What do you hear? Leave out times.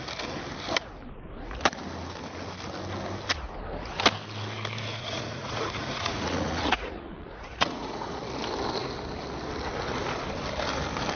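Skateboard wheels rolling on rough asphalt, with several sharp clacks of the board's tail popping and the deck landing during flatground tricks.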